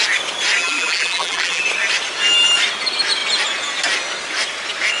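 Waterfowl on the water below calling over and over in short, repeated calls, with one sharp click about four seconds in.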